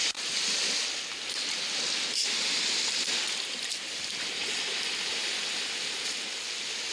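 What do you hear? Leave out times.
Steady hiss of water washing at the shoreline, with a few short rustles or clicks over it.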